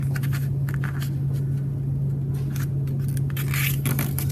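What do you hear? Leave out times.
Sheets of origami paper rustling and scraping in short, irregular strokes as they are folded in half and the creases pressed down by hand, over a steady low hum.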